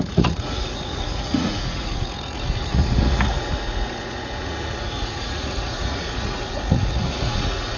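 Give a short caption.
Fishing reel being wound in steadily, its gears and mechanism running, with wind buffeting the microphone in gusts.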